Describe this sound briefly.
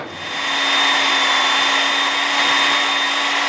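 Two sharp hammer taps on a center punch.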